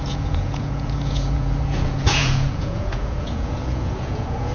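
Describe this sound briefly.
Inside a Nova LFS Artic articulated city bus: a steady low engine and drivetrain hum.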